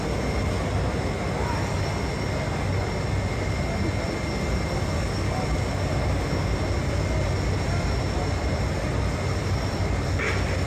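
Steady low rumble of background noise with faint voices in it; a single sharp click about ten seconds in.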